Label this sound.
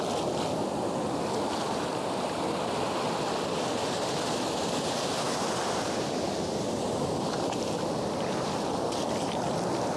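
surf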